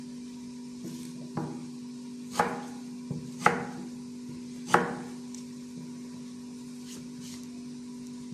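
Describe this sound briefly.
Kitchen knife chopping through raw peeled taro, dicing it into cubes on a cloth: about eight separate knocks at an uneven pace. A steady low hum runs underneath.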